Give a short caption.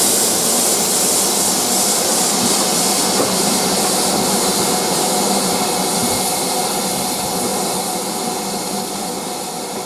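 BR Standard Class 4MT 2-6-4T steam tank locomotive running, heard from its cab: a steady mechanical rumble mixed with steam hiss.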